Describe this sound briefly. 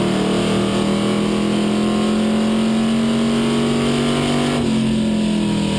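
Dare Stock race car's engine heard from inside the cockpit at racing speed.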